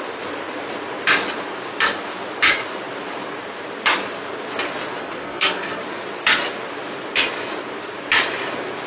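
A metal spoon scraping and clinking against a ceramic plate while scooping rice, about ten sharp strokes roughly a second apart.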